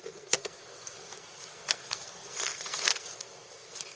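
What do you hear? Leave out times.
Camcorder handling noise with footsteps on pavement.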